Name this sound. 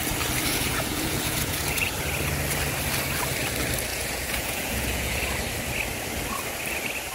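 motor hum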